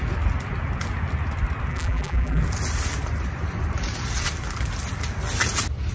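Dry-grass tinder bundle burning in the hand, crackling and rustling as it flames up from a friction-fire ember, over a low wind rumble on the microphone. The crackling dies away about six seconds in.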